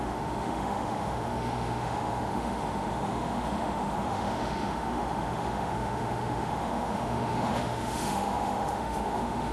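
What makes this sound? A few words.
hum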